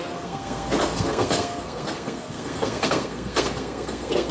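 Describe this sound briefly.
Class S14 diesel multiple unit passenger train running, its wheels clattering over rail joints and pointwork in quick irregular clicks, with some wheel squeal on the curve.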